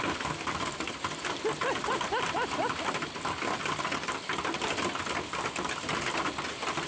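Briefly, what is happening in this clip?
Heavy fall of large hailstones, a dense, continuous clatter of countless impacts.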